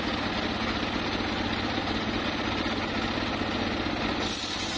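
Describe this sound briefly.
A homemade circular saw bench, belt-driven by a single-cylinder stationary diesel engine, runs steadily while its large blade rips a log lengthwise.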